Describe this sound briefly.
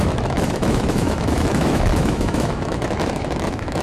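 Fireworks barrage.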